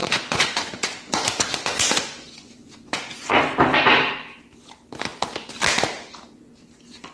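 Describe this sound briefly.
A tarot deck being shuffled by hand.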